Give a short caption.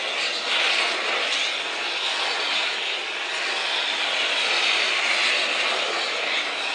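Hose-fed gas torch burning with a steady rushing hiss while its flame heats waste oil brushed onto the wooden boat planks so that it soaks in.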